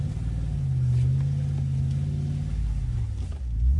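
A 2024 Ram Power Wagon's 6.4-litre HEMI V8 pulls at low revs up a rutted dirt climb, heard from inside the cab. The low engine note rises and falls a little with the throttle.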